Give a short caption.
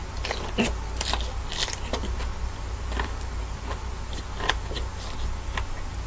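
A person biting into and chewing a peeled, cooked king black tiger prawn tail close to the microphone.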